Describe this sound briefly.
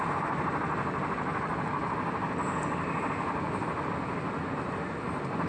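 Steady road and engine noise heard inside a moving Ford's cabin: tyres on asphalt and the engine at cruising speed.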